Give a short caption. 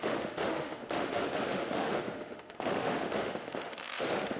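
Aerial fireworks going off in rapid succession.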